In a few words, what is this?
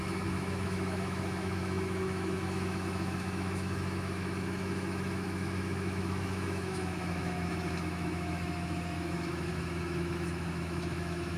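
diesel engine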